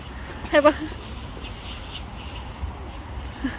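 A short spoken phrase about half a second in, over a steady low outdoor rumble; no other distinct sound stands out.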